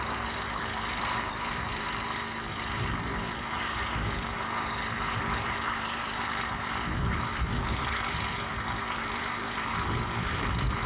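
Steady hiss and a constant hum, with irregular low rumbles, on old camcorder audio recorded outdoors.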